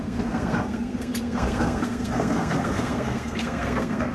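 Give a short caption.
Doosan crawler excavator's diesel engine running steadily under load, with rocks knocking, cracking and clattering as its bucket pries at and shifts large boulders.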